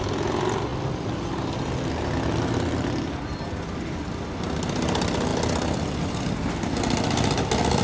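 Motorboat engines idling in the lock, a steady mechanical rumble.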